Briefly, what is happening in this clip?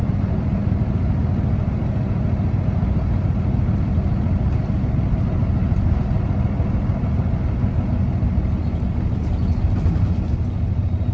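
Running sound inside the cabin of a large Isuzu U-LV city bus with a Fuji Heavy Industries 7E body while it drives: the diesel engine and road noise make a low, steady drone.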